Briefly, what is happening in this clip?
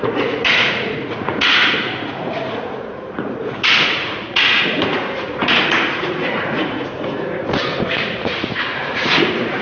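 Stick-and-knife sparring: irregular sharp clacks and thuds of sticks and training knives striking, about ten strong hits at uneven intervals, echoing in a large bare hall.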